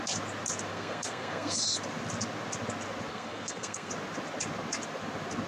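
Computer keyboard typing: scattered single keystrokes at an uneven pace, with a short soft hiss about two seconds in.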